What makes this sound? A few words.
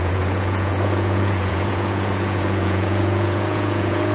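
boat engine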